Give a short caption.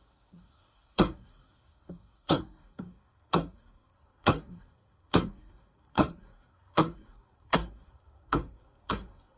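An ordinary hammer striking a steel punch to drive the old wooden handle stub out of the eye of a double-bit axe head.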